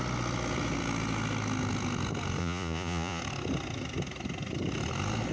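Belarus tractor's diesel engine working hard under load, pulling a trolley loaded with soil that is stuck in soft ground. A steady engine drone turns rougher and uneven, with short crackles, from about a third of the way in.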